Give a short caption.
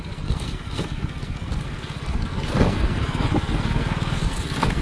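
A vehicle's engine running while it drives over a rough, broken mountain road, with loose clattering and rattling from the bumps.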